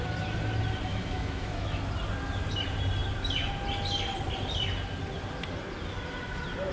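Birds chirping: many short, falling calls that are busiest about three to five seconds in, over a steady low rumble.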